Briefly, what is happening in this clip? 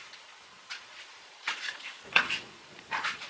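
Footsteps scuffing on a dirt and grit floor, about eight uneven steps.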